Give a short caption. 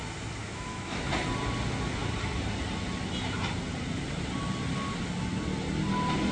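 A KRL Commuter Line stainless-steel electric train runs along the platform with a steady low rumble of wheels on rail.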